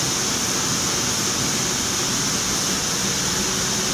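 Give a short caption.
Sheet-fed offset printing press running.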